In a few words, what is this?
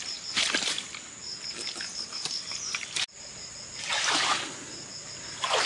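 water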